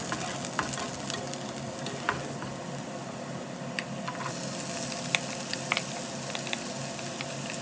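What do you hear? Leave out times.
Chopped garlic and diced onion sizzling in hot oil in a nonstick frying pan, stirred with a wooden spatula that scrapes and clicks against the pan.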